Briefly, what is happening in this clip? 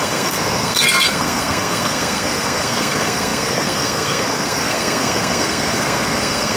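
Steady hiss of flowing river water.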